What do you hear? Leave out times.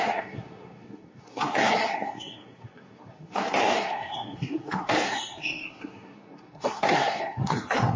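Squash rally.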